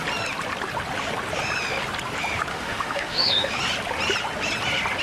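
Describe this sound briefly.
Steady rushing of stream water with birds chirping over it in short, scattered calls.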